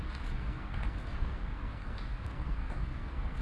Poznan, downtown, Marcinkowski's Park - skatepark
(binaural) skate park, a bunch of teenagers riding their skateboards, doing tricks on the ramps and rails, hanging out. (luhd PM-01/sony d50)
Poznań, Poland, September 2015